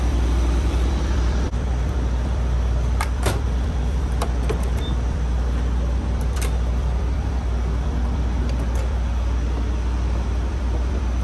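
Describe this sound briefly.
Semi-truck diesel engine idling steadily with a loud low drone.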